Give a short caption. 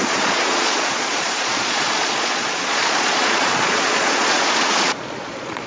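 Steady rushing water and rain that changes abruptly several times.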